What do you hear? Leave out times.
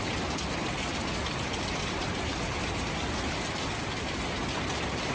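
Steady rain falling on shallow standing water among reeds and grass: a dense patter of drops hitting the water surface.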